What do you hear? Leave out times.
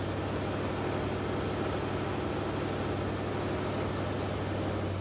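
1977 Chevy pickup's small-block V8 running at a fast idle.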